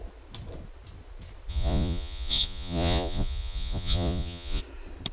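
Computer mouse clicks and keyboard key presses, scattered irregularly, with a sharp double click about two and a half seconds in.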